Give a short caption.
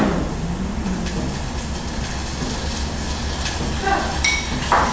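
Kitchen clatter.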